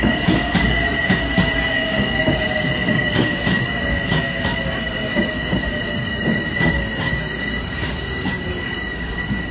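Metro-North M7A electric multiple-unit train rolling past slowly, its wheels clicking irregularly over rail joints. A steady high-pitched squeal sounds throughout, with a lower motor whine that falls gradually in pitch as the train slows.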